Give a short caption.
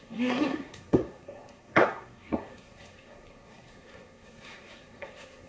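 Wooden spoon scraping and knocking inside a hand-blender beaker while scooping out thick blended frozen fruit.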